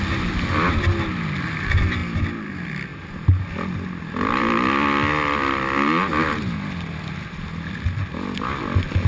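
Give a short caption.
Motocross bike engine heard from on board, revving up and falling back again and again as it accelerates, shifts and shuts off around the track, with frequent low thumps.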